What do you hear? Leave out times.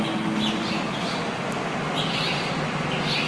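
Small songbirds chirping repeatedly, short high calls scattered through, over a steady background hum.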